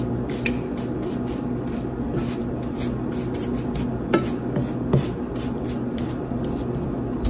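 Wooden slotted spatula stirring jaggery and water in a ceramic-coated frying pan: soft scraping with a few light taps against the pan, over a faint steady hum.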